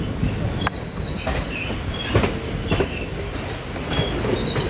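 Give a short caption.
Indian Railways passenger coach running around a curve: a steady rumble and rattle of wheels and bogies on the track.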